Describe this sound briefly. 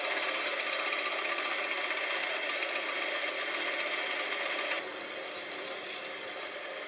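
Drill press motor running steadily while a twist bit bores through steel box section, cutting fluid brushed on as chips curl off.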